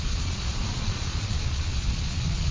楊梅市富岡里, Taoyuan County - Abandoned factory
in theAbandoned factory, Birdsong sound, Cicadas sound, Traffic Sound, Far from the Trains traveling through
6 August, 17:36